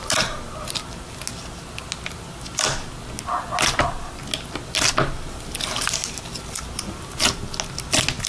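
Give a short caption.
Fishbowl-bead slime being pressed, squeezed and stretched by hand: irregular crunching and crackling clicks from the plastic beads, bunching up in the harder squeezes.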